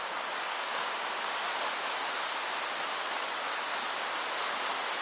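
Whitewater rapids rushing steadily: an unbroken hiss of fast water pouring over rocks.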